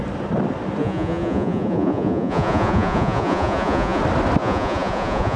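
Wind buffeting the microphone of a moving vehicle, over a low road and engine rumble. The wind noise gets stronger about two seconds in.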